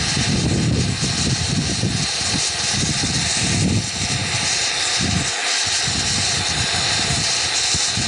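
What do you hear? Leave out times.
Oxy-fuel torch with a brazing tip burning steadily against a steel steam-pipe joint, heating it for brazing: a constant hiss of the flame over a low, fluttering rumble.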